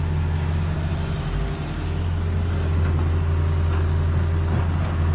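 Heavy hydraulic excavator's diesel engine running steadily with a low drone.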